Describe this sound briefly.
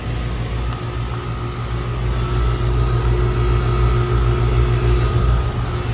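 2015 Goodman GSZ14 heat pump outdoor unit running through a defrost cycle.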